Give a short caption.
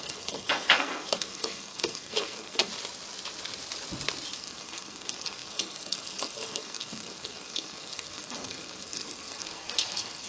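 Whole catfish grilling on a wire grate over glowing charcoal in a clay stove, sizzling steadily with scattered sharp crackles and pops.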